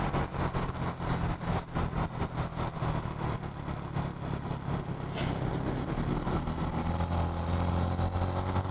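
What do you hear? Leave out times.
Honda motorcycle engine running under way, with wind noise buffeting the microphone.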